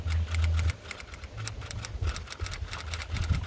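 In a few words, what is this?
typewriter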